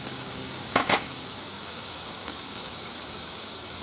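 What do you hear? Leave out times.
Beef, shrimp and mushrooms frying in an oiled metal pan, a steady high sizzle.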